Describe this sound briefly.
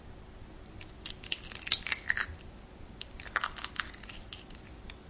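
Hardened sugar syrup for tanghulu crackling and snapping as it is crushed in the fingers: two clusters of crisp brittle clicks.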